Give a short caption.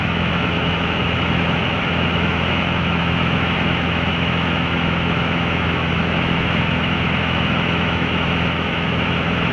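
Small propeller airplane in flight, heard inside the cabin: a loud, steady drone of engine and propeller with rushing air, unchanging throughout.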